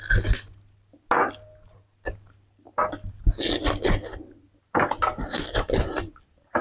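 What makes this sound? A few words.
sugarcane chewing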